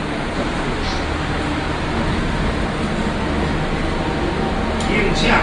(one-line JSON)
{"title": "大稻埕霞海城隍廟, Taipei City - conduct a religious rite", "date": "2017-04-10 16:48:00", "description": "conduct a religious rite, Traffic sound, In the temple", "latitude": "25.06", "longitude": "121.51", "altitude": "12", "timezone": "Asia/Taipei"}